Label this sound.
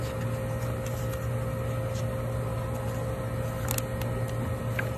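hum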